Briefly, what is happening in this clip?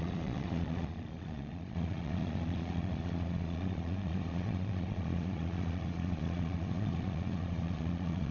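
Massey Ferguson 310 combine harvester's engine and threshing machinery running steadily under load while harvesting. Its loudness steps up and down a few times.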